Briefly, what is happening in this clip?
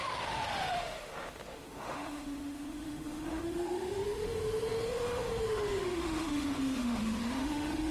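Wind howling: a whistling tone that slowly rises and falls over a hiss.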